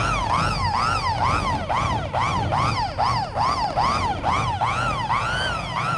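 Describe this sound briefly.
Electric rotary polisher buffing a truck's painted hood. Its motor starts with a low hum.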